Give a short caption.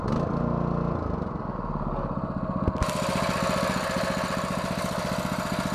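Harbor Freight Predator 212cc single-cylinder four-stroke engine (a Honda GX200 clone) on a mini bike, running steadily at a constant speed; the engine is new and on break-in oil.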